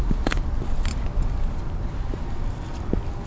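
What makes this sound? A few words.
tree-stand platform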